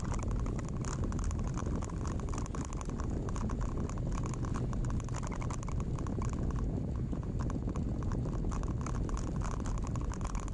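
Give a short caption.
Steady rumble of a car's engine and tyres heard from inside the cabin while driving.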